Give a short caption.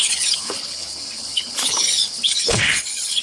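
Birds chirping, many short high calls scattered throughout.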